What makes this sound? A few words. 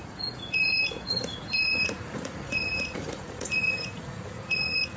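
warning beeper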